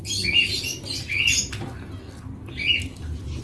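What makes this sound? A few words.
chewing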